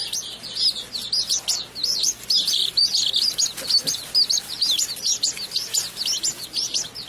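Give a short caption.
A brood of young chicks peeping continuously.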